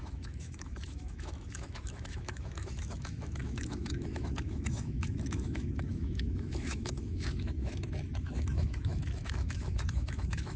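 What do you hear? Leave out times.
Golden snub-nosed monkey chewing food and smacking its lips close to the microphone: a rapid, irregular run of wet clicks over a steady low rumble.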